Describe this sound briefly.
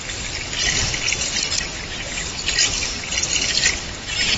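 Sea kayak paddle strokes.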